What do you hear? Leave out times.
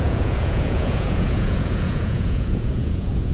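Ocean surf breaking and washing up a sandy beach, a steady rushing wash, with wind buffeting the microphone in a low rumble.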